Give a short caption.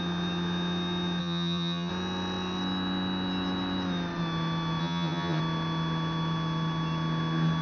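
Electric motor and propeller of an X-8 model aircraft, heard through its onboard camera in flight.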